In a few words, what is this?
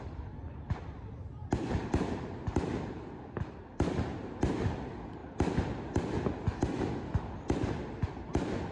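fireworks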